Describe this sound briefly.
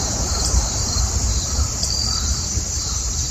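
Insects trilling in a steady high chorus.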